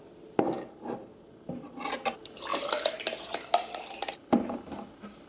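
Bottles knocked down on a wooden counter, then a quick run of ice cubes clinking against a glass jar as cold brew coffee is poured over them. Another bottle is set down with a knock about four and a half seconds in.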